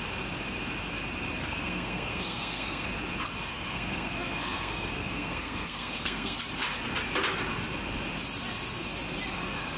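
Stretch film production machinery running: a steady mechanical noise with two constant high whines, and scattered clicks and knocks about halfway through.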